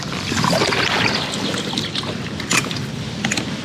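Kayak paddle strokes splashing through the water, with water running off the blades, and a few sharp knocks in the second half.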